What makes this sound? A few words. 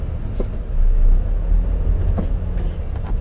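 truck engine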